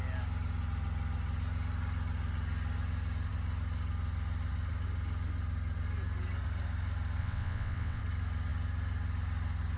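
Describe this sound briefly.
Air-cooled Porsche 911 flat-six running steadily at idle.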